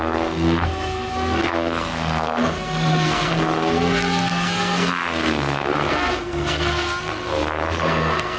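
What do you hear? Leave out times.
SAB Goblin 500 electric RC helicopter flying 3D aerobatics: the motor and rotor whine sweeps up and down in pitch again and again with the manoeuvres, with whooshing swells of blade noise.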